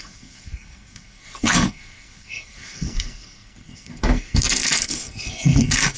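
Small hard plastic toy pieces clicking and tapping against a tabletop as they are picked up and set down: a handful of short sharp clicks, the loudest about two seconds in and several more near the end.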